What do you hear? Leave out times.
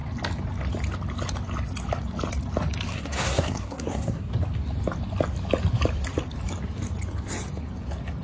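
Shiba Inu dogs lapping water from a bowl: a steady run of quick, wet tongue laps.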